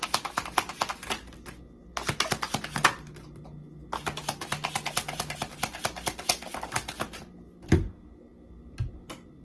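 A deck of tarot cards being shuffled by hand: three spells of rapid, dense card clicks with short pauses between them, then a single soft thump about seven and a half seconds in, followed by a few stray clicks.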